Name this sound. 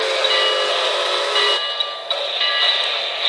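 model train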